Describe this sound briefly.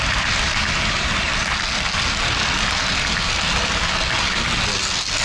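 HO scale model train running along the layout track: a steady rolling noise with many small clicks.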